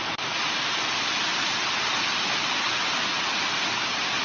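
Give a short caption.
Mung beans being rubbed and swished by hand in a metal basin of water, with small splashes and clicks.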